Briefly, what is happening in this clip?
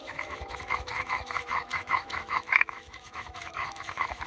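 Stone pestle rolled and rubbed back and forth over a flat stone grinding slab (shil-nora), grinding a wet leaf-and-prawn paste.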